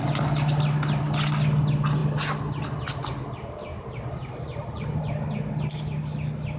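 Birds chirping outdoors in quick runs of short falling notes, over a steady low hum. Scattered light clicks and scuffs come from a kitten pawing and scrambling on concrete around a dry leaf.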